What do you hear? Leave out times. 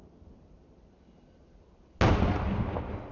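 Two aerial firework shells bursting.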